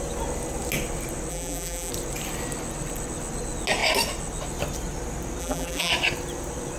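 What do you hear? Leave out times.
Metal cutlery clinking on a ceramic plate while a meal of braised meat is eaten.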